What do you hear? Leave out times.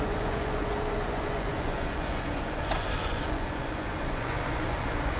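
Heavy truck cruising on a highway, heard from inside the cab: a steady low engine drone mixed with loud road and wind noise.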